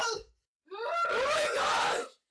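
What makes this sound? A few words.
girl screaming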